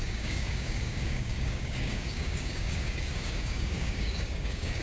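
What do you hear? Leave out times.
Container freight train's loaded flat wagons rolling past close by: a loud, steady rumble of steel wheels on rail.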